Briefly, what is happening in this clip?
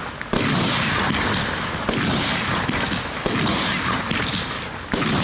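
Aerial firework shells going off one after another in a display.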